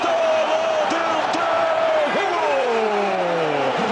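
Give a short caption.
Stadium crowd roaring in celebration of a goal.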